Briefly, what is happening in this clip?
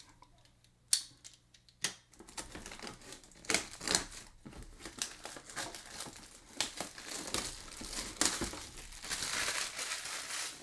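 Plastic shrink wrap being slit and torn off a cardboard box, crinkling.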